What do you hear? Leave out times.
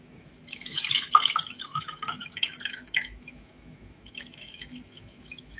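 Herbal infusion poured from a pot through a fine stainless-steel mesh strainer into a ceramic cup, trickling and dripping.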